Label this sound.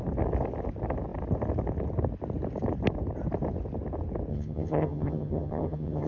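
wind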